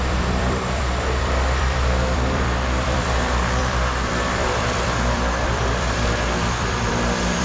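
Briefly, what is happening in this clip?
Small twin-turboprop aircraft engines running with a steady low drone.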